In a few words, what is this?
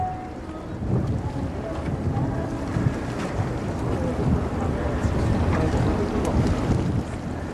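wind noise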